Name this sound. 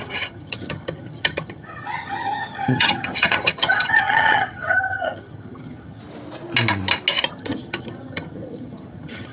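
rooster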